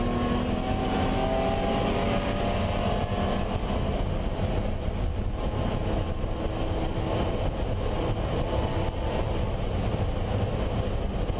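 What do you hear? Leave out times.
BMW race car's engine heard from inside the stripped cabin under hard driving.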